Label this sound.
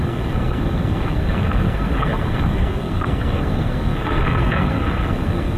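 water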